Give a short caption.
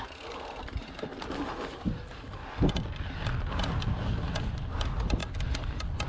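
Mountain bike ridden along a dirt forest trail: a steady rush of wind buffeting the camera microphone over the tyres on dirt, with frequent small rattles and clicks from the bike over bumps.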